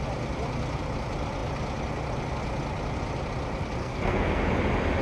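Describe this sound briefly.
Tow truck engines running with a steady low hum.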